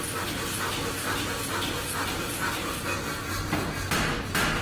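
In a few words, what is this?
power hammer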